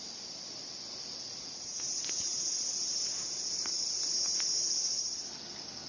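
Cicadas buzzing in the trees: a steady high drone that swells louder about two seconds in and falls back a few seconds later.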